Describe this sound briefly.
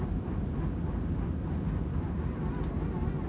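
Jet airliner taking off, heard from inside the cabin: a loud, steady rumble of the engines at takeoff power.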